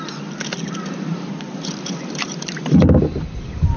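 Light metallic clicks of fishing pliers working a hook free from a fish's mouth, then a loud thump on the boat deck about three seconds in, followed by a low rumble.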